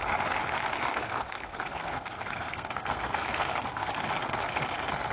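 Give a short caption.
Plastic toy car wheels rolling over rough concrete as the car is pushed by hand: a steady gritty scraping with many small clicks.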